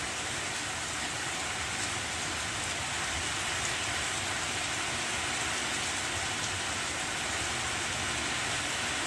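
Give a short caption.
Rain falling steadily on banana plants, a dense, even hiss that neither builds nor lets up.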